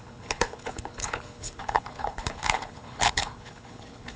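Irregular clicks and clinks of small metal nuts and washers and hard plastic parts being handled as a gauge is unfastened from a motorcycle dashboard, with one louder clack a little past three seconds in.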